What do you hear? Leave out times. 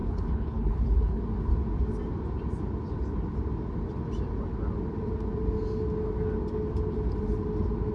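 Cabin sound of a Boeing 737 MAX 8 on the ground, its CFM LEAP-1B engines running at low taxi power: a steady hum with a couple of engine tones over a low rumble.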